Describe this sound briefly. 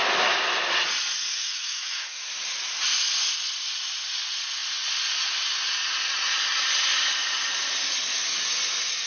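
Norfolk & Western J-class 611 steam locomotive blowing steam from its open cylinder cocks as it rolls slowly.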